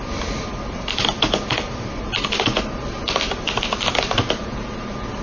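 Typing on a computer keyboard: three short runs of quick keystrokes, starting about a second in and ending about a second before the end.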